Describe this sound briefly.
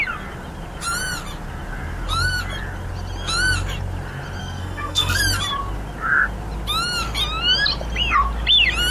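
Birds calling.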